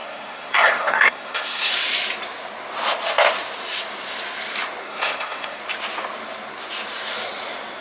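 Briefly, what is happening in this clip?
Dishes and cutlery being handled: a single tap.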